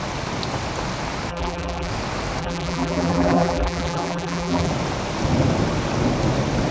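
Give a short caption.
Steady rain falling through a thunderstorm.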